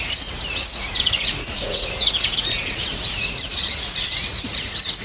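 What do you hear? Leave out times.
Many birds chirping and calling at once, a dense overlapping chorus of quick, high chirps and short whistles with no break.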